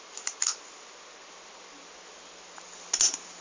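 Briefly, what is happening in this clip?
Small novelty erasers of rubber and plastic clicking and clattering against each other as they are picked up and handled. The sounds come in scattered bits.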